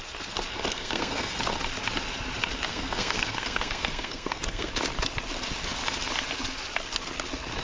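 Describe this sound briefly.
Mountain bike descending a rough trail: tyres rolling over gravel and stones with a constant clatter of small knocks and rattles, over a steady low rumble.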